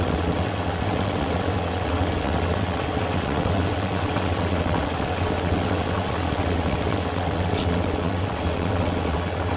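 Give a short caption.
Hoover Vision Tech condenser tumble dryer and Samsung washing machine running together mid-cycle: a steady, unchanging machine hum with a strong low drone.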